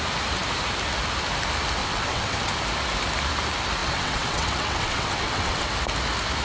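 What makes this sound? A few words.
rain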